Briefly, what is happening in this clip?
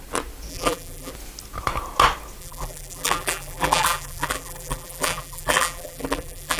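A person biting and chewing pieces of 'ryzhik' edible clay.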